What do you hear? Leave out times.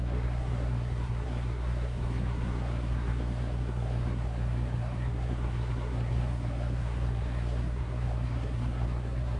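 Motorboat engine running steadily at cruising speed, a constant low drone, with water rushing and splashing along the hull.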